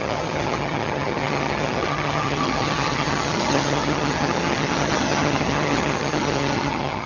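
Electric commuter train running at speed: a dense, steady rumble and rattle of the carriages on the track. It fades away near the end.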